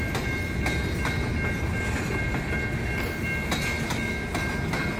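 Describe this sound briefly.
Freight train of covered grain hopper cars rolling past close by: a steady heavy rumble of steel wheels on rail, with scattered clicks of the wheels over rail joints and a thin steady high whine above it.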